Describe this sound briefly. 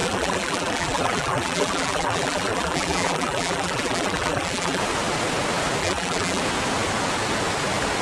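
Waterfall pouring and splashing over rock: a steady, even rush of falling water.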